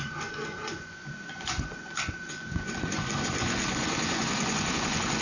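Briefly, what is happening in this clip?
Tajima Neo multi-needle embroidery machine stitching steadily at speed.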